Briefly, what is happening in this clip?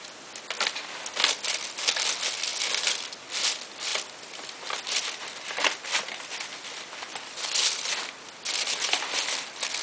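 Plastic bags crinkling and rustling in irregular bursts as a small dog roots through them with her head.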